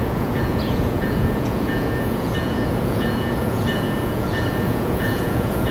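A bell dinging in a steady, even rhythm, about three strokes every two seconds, over the low rumble of an NJ Transit multilevel train approaching the station.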